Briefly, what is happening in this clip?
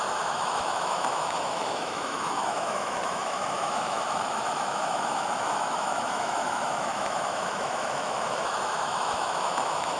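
Flash-flood water pouring over an earth bank as a muddy waterfall and churning in the pool below: a steady rush of falling water.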